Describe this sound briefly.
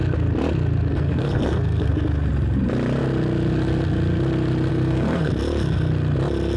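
Yamaha Raptor 700R's single-cylinder four-stroke engine running under way.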